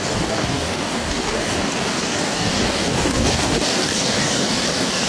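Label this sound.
wind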